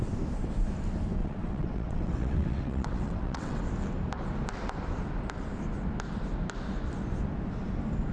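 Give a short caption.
Blackboard duster rubbing back and forth across a chalkboard, wiping it clean in a long, continuous scrubbing.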